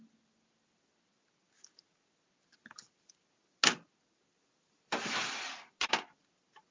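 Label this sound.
pen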